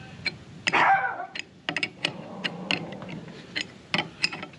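Irregular metallic clicks of a wrench working the nut on a homemade bolt puller, drawing the unloading-valve bushing out of a Ford 640 tractor's hydraulic lift cover. There is one brief, louder sound about a second in.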